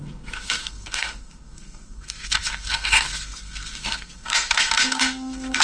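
Plastic toy pistol handled in gloved hands among other plastic toy guns in a plastic bin: rustling and light knocks, then a quick run of sharp plastic clicks near the end. A steady low tone sets in under the clicks about two-thirds of the way through.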